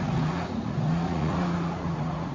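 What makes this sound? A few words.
4WD engine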